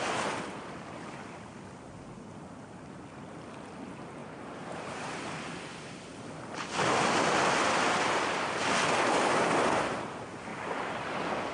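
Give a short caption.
Ocean waves washing in and drawing back: an even rush of surf that swells into slow surges several times.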